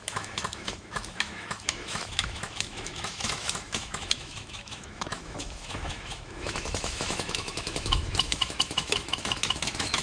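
Dry brush, weeds and grass rustling and crunching as someone pushes through on foot, full of rapid, irregular sharp clicks. It gets louder about six and a half seconds in.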